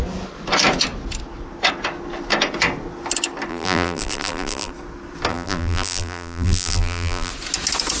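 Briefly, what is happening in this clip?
Hand wrench tightening bolts on metal: repeated sharp clicks and clinks.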